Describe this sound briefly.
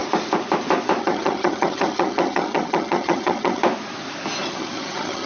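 Kitchen knife rapidly slicing a roll of green leaves on a plastic cutting board.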